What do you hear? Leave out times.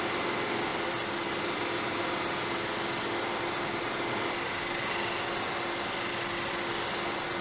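Lathe running a soft cloth buffing mop against a wooden platter, a steady whir with a constant hum, mixed with the fan of a powered face-shield respirator. The noise swells slightly at times as the wood is pressed to the mop.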